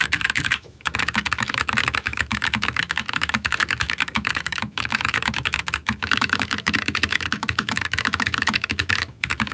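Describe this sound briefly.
Typing on a Keychron K3 Max 75% low-profile mechanical keyboard with Gateron Low Profile 2.0 Brown switches and double-shot PBT keycaps: a steady run of key clacks, broken by a few brief pauses.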